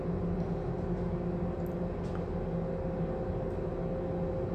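Steady machinery hum aboard a ship, a constant drone holding several steady tones, with a faint click about two seconds in.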